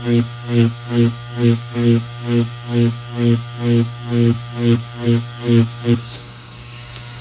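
Electric tattoo machine with magnum needles buzzing as it whip-shades into practice skin. Its sound swells and fades about twice a second with the strokes, then it stops about six seconds in.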